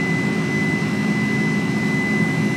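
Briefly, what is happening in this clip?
Boeing 747-400ER's GE CF6-80C2 turbofan engines running at climb power just after takeoff, heard from inside the cabin over the wing: a steady roar with a high whine held at one pitch.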